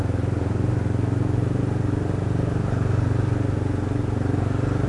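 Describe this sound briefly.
Motorcycle engine running steadily while riding in city traffic.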